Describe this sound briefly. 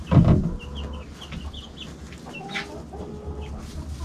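Young chickens peeping.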